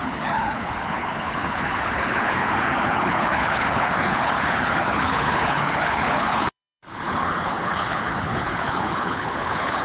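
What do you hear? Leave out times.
Road traffic passing close by, mixed with the distant roar of a jet airliner's engines after touchdown, swelling and fading as vehicles go past.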